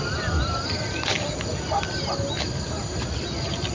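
Field ambience of insects trilling in a steady pulsing drone, with a few short bird calls near the start and one sharp click about half a second in.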